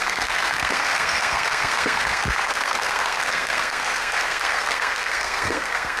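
Audience applauding, many hands clapping together in a dense, steady patter at the close of a talk.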